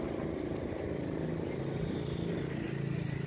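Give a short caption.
Steady low rumble of wind on the microphone and road noise from riding a bicycle along a street, with motor vehicle engines in passing traffic.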